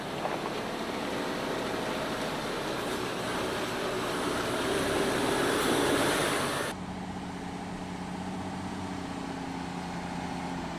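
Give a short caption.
Mercedes-Benz Arocs 8x8 dump truck's diesel engine running as it drives over a gravel track, with tyre and gravel noise.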